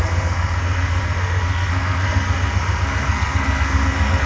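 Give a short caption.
Diesel freight locomotives running under load with a steady low engine rumble.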